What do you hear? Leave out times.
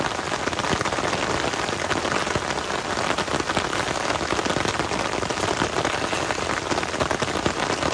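Heavy rain falling steadily, a dense, even downpour of drops.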